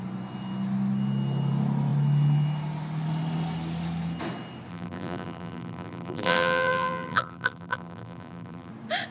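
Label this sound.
vehicle horn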